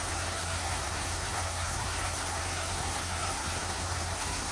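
Fountain jets spraying and splashing down into a pool, a steady rush of falling water, with a steady low hum underneath.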